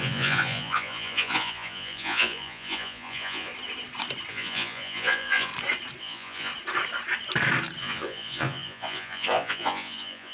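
Hands picking sticky caramelised sweet potato slices out of a glass dish: scattered small clicks and taps, with one louder knock about seven seconds in. A faint high, rapidly pulsing tone runs underneath.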